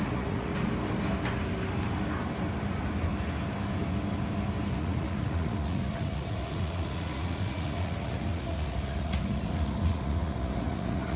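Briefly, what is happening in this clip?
MTR Disneyland Resort Line M-Train running between stations, heard from inside the carriage: a steady rumble of wheels on track.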